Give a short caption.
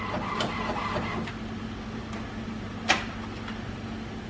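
HP Envy Pro 6455 all-in-one inkjet printer running a copy job, its document feeder pulling the original through the scanner while the print mechanism feeds and prints a page. It is a steady mechanical whirr with a low hum and frequent short clicks.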